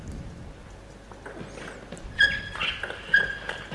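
Table tennis point being played: the ball ticking off the rackets and table, with sports shoes squeaking on the court floor from about halfway through.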